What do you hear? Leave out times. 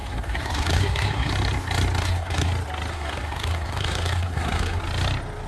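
Off-road trial truck's engine running with a heavy low rumble, its level rising and falling with the throttle, with scattered sharp crackles over it.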